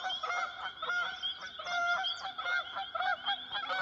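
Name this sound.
goose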